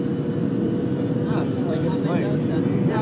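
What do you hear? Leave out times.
Steady cabin noise of a jet airliner in flight, heard from a window seat: a dense roar of engines and airflow with a steady hum running through it.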